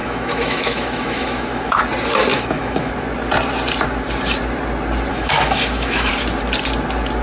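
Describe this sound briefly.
A few sharp clinks and knocks of kitchen handling: a spice jar of bay leaves being handled over a metal cooking pot.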